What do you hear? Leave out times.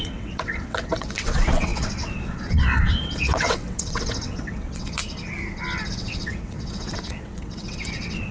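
A flock of house crows feeding together, giving short scattered calls and caws over sharp clicks and taps.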